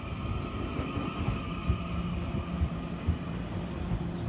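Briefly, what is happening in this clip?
Taiwan Railways TEMU2000 Puyuma tilting electric train pulling out of the station and passing close by, the cars rolling by with a steady rumble and a continuous high-pitched whine.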